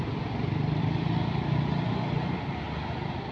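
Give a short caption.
Diesel coach engine running as the bus drives off, over the steady engine noise of a bus terminal.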